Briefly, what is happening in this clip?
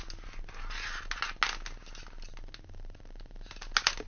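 Small cables and plastic plug connectors being handled.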